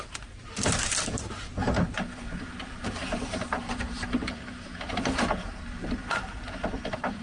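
Inkjet printer printing a thick vinyl sticker sheet: a faint steady motor hum with scattered clicks of the feed and carriage, the sharpest about six seconds in.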